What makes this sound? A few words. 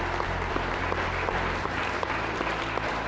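audience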